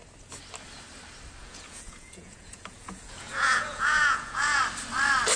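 A crow cawing: a run of about five short, harsh calls roughly half a second apart, starting a little past halfway, with a sharp knock near the end.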